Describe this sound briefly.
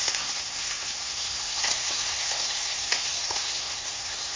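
Bacon strips sizzling and crackling in a hot nonstick frying pan: a steady hiss dotted with many sharp pops.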